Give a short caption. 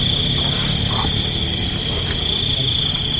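Night chorus of crickets: a steady high-pitched trill that swells and fades slightly in a slow pulse, over a faint low rumble.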